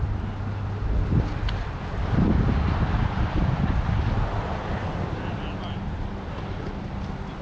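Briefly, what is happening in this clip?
A low motor drone runs throughout.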